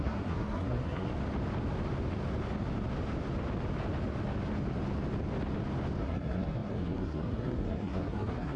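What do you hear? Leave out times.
BMW motorcycle riding in traffic: a steady engine drone under wind rushing over the microphone.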